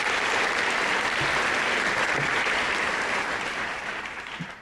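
Auditorium audience applauding: the clapping builds quickly, holds steady, then fades away near the end.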